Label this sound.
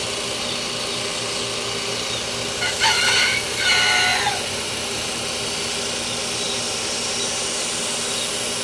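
rooster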